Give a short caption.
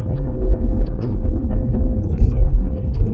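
Steady wind rushing over a bicycle-mounted camera's microphone while riding along a paved road, loud and dominated by low rumble.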